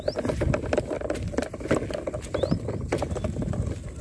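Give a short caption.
Remote-controlled toy pickup truck driving over wet dirt and small stones: a busy, crackling patter of its tyres and drivetrain.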